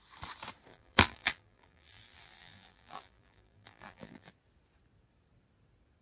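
Plastic Blu-ray case being handled and snapped open: two sharp clicks a little over half a second in, then rustling and light clicks of the plastic case and its paper insert.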